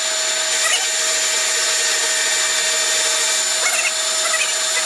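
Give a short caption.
Pratt & Whitney engine lathe starting up and running steadily while cutting thread passes.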